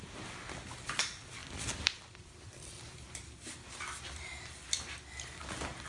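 Scattered light clicks and knocks of objects being handled, over a steady low rumble.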